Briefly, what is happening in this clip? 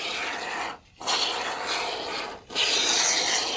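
No Nonsense expanding foam hissing out of the can through an applicator gun's long nozzle as it is fed into a gap.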